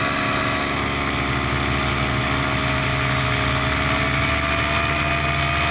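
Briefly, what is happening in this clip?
Paramotor engine and propeller running steadily in flight. The engine note rises a little early on, dips briefly mid-way and recovers.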